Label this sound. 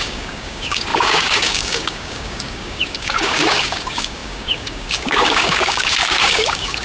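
water splashing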